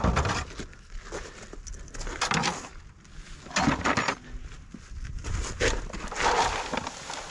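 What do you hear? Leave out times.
Bilberries being handled in plastic containers: several sharp knocks of a berry-picking comb and bucket.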